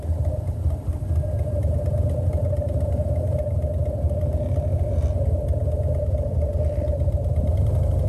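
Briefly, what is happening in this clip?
A vehicle engine running steadily at low speed while the vehicle moves slowly across a parking lot.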